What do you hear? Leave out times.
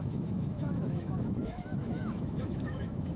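Wind rumbling on the camcorder's microphone, with scattered distant shouts of young players calling across the pitch.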